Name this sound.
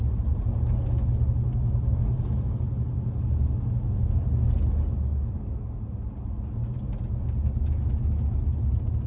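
vehicle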